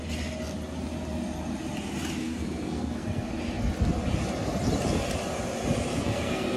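A steady, low engine drone that grows louder over the second half.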